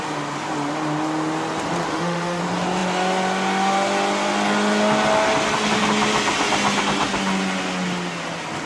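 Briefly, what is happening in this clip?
A 2015 Honda City's 1.5-litre i-VTEC four-cylinder engine, converted from CVT to a five-speed manual, heard from inside the cabin working up a mountain road.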